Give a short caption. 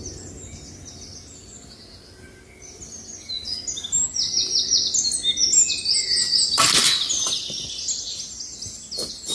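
Small birds singing: repeated quick trills and chirps.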